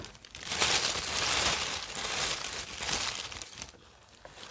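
Clear plastic packaging bag crinkling and rustling as it is crumpled by hand, loudest from about one to three and a half seconds in, then fading to a few fainter crackles near the end.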